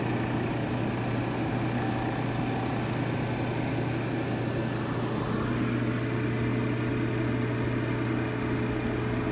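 Refrigerant recovery machine running steadily, its motor giving a constant hum with a faint whine, pumping R22 refrigerant out of an air-conditioning unit into a recovery tank.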